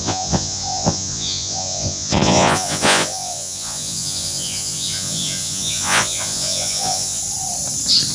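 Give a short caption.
Rural ambience of a steady high insect drone with birds calling in short repeated notes.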